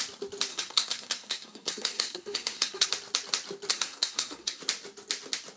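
Underwood No. 3 manual typewriter being typed on quickly: a steady run of typebars striking the platen, several sharp clacks a second.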